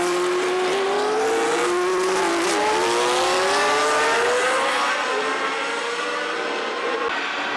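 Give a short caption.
Historic Formula One car engines at high revs, accelerating hard with the pitch climbing and dropping back at each upshift.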